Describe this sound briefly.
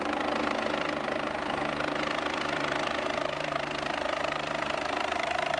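Eurocopter BK 117 rescue helicopter's main rotor and twin turbine engines running steadily as it descends and hovers in to land. Constant low tones sit under the rotor noise.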